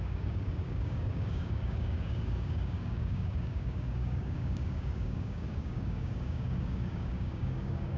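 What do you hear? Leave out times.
Steady city street traffic noise: a continuous low rumble of vehicles on the road.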